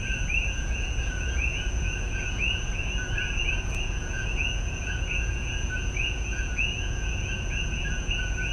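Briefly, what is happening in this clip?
Rainforest ambience.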